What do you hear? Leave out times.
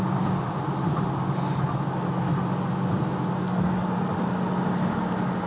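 2008 Ford Mustang GT's 4.6-litre V8 through a Borla exhaust, heard from inside the cabin, running with a steady low drone at an even cruising speed.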